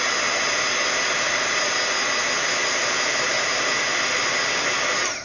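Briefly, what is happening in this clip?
Craft heat tool (embossing heat gun) blowing hot air over a freshly gessoed metal embellishment to dry the gesso.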